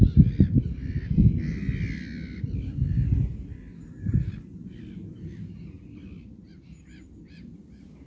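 Birds calling in the background, short repeated calls. Loud low buffeting on the microphone through the first half.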